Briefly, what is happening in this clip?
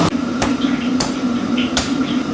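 Steady roar of a commercial wok stove as broth is poured from one steaming wok into another.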